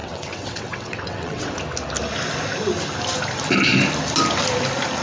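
Chicken, tomatoes and oil simmering in a karahi with a quiet, steady bubbling, the stove just turned up to high. There is one brief louder sound about four seconds in.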